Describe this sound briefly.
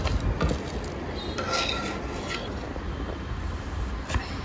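Kitchen knife chopping green chillies and garlic on a wooden cutting board.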